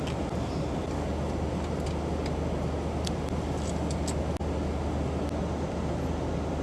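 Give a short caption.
Steady, loud drone of an airliner cabin in flight, the noise of the engines and rushing air, with a low hum beneath.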